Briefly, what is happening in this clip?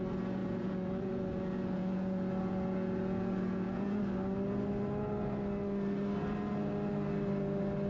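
Snowmobile engine running at a steady cruising speed on the trail, heard close up from the rider's helmet.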